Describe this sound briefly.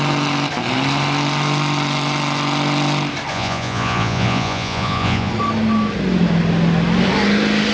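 Diesel pickup truck engine held at high revs under full load as it drags a truck-pull sled.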